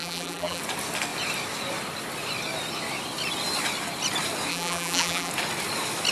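Steady rush of water and wind from a boat under way, with several short, high bird calls scattered through it.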